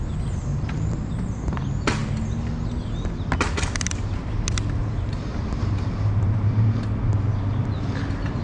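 Wind rumbling on the helmet-mounted camera's microphone and tyre noise from a bicycle rolling over city pavement, with a few sharp clicks and rattles about two and three to four seconds in.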